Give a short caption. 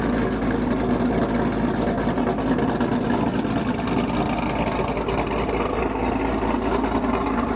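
Sixth-generation Chevrolet Camaro's engine idling steadily, without revving.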